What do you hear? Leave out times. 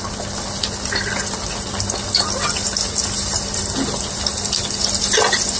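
Whole fish shallow-frying in hot oil in a wok: a steady sizzle with scattered pops and crackles, easing a little over time.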